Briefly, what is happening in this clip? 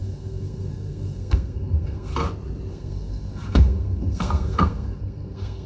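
A plastic spatula scraping and knocking against a nonstick frying pan a few times as a pancake is turned and lifted out.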